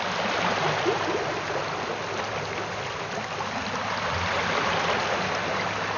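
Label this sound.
stream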